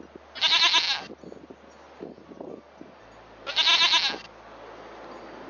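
Goats bleating: two loud, quavering bleats about three seconds apart, each lasting under a second.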